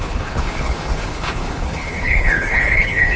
Soundscapes > Nature
Blackbirds and birds after a thunderstorm. You can use the recording for any purpose. It would be nice if you could send me the result if you use it, but it's not necessary. So enjoy the birds - and have a great day!